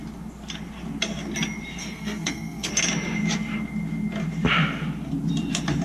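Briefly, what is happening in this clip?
Hands handling parts inside an open steel desktop computer case: a run of small clicks, taps and rattles of metal and plastic, some of which leave a short metallic ring.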